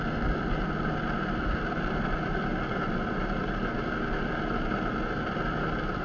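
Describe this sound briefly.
Jet ski engine running steadily at the throttle, its jet pump driving water through the hose to a hydro-flight board, with a steady hum under the water and wind noise.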